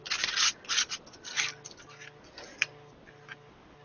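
Metal palette knife scraping paste across a stencil laid on paper: a run of short, quiet scrapes, a few a second.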